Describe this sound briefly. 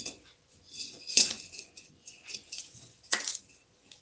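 Irregular light clicks, taps and rustles of hands working a thin wire and small plastic beads, with a few sharper taps along the way.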